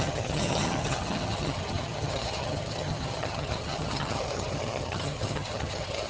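Mountain bike rolling over a wet gravel track: steady tyre and drivetrain noise with scattered small clicks and rattles from stones and the bike, and wind noise on the microphone.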